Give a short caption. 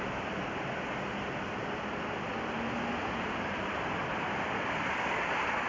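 City street traffic noise.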